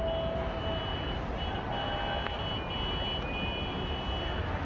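Busy city street and crowd din. A horn is held for about a second at the start, then high steady beeping tones come and go through the middle.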